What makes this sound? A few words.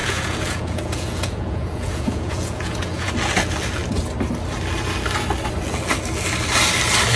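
paper towel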